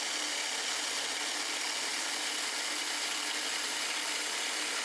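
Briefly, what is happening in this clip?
Small CNC mill cutting a circle into metal plate with an end mill: the spindle runs steadily while the cutter works through the metal. Faint low tones rise and fall in pitch as the machine's axes trace the circle.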